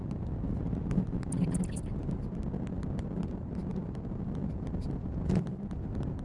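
Car cabin noise while driving slowly: a steady low road and engine rumble, with scattered light clicks and one sharper knock a little before the end.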